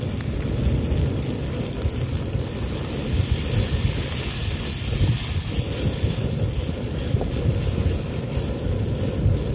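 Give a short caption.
Noodles and vegetables sizzling in a steel wok on a portable gas camping stove, stirred and scraped with a wooden spatula.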